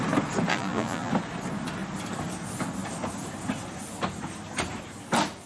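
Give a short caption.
W.G. Bagnall narrow-gauge steam locomotive running past and away along the track, with repeated clicks and clanks from wheels and rails.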